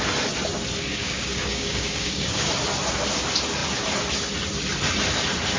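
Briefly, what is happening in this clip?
Tap water running steadily into a tub.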